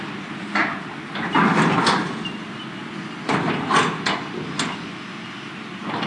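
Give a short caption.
Hitachi excavator's bucket banging and scraping against a steel shipping container, with irregular metal clanks and grinding.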